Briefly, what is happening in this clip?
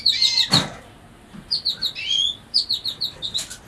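Caged finches singing: repeated fast trilled phrases and rising whistled notes, one after another.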